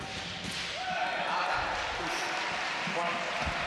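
Arena crowd noise that swells about a second in, with voices shouting, as a touch is scored in a sabre bout.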